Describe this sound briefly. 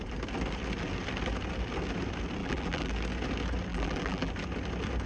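Steady rain pattering on a surface: a dense scatter of drop ticks over a constant hiss.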